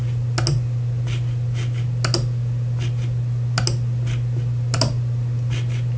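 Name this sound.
computer mouse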